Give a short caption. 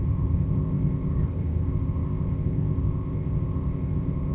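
Steady rumble of an airliner cabin in flight, jet engine and airflow noise, with a faint steady whine in the first part.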